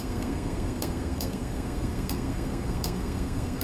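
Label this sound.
computer mouse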